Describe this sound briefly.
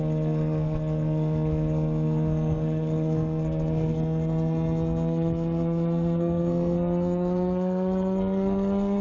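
2005 Kawasaki ZX-6R inline-four breathing through a Muzzys slip-on exhaust, cruising with a steady engine note.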